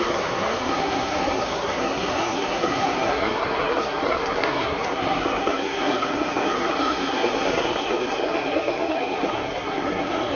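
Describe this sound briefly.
Electric motors and gearing of 1/14-scale RC construction models whining and grinding.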